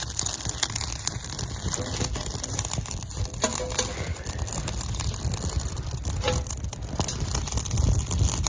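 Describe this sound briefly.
Wood fire crackling in a stainless steel Firebox stove.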